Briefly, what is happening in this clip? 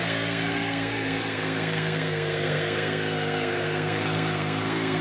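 Competition pulling tractor's engine running loud and steady at full throttle through a pull.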